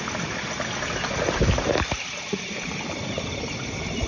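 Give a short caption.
Footsteps and rustling of leaves and stems as people walk through dense plantation undergrowth, with a few dull thumps. Insects chirp faintly in the background.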